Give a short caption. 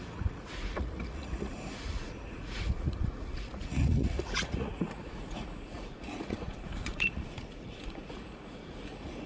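Wind buffeting the microphone and water moving around a fishing kayak, with scattered knocks and clicks of gear being handled on board.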